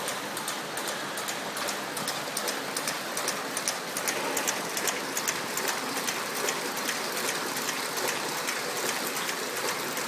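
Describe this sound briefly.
Coffee-capsule feeding and packing machinery running: a steady, dense rattling and clicking of conveyors and packing mechanisms.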